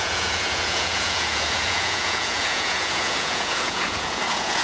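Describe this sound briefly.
Trains passing at speed, a steady rumble of wheels on rail with clickety-clack and some squealing overtones.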